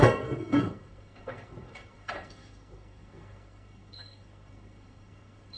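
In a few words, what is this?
pot lid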